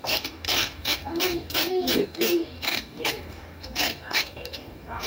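A blade scraping the skin off a white radish (mooli) in short, quick strokes, about three a second.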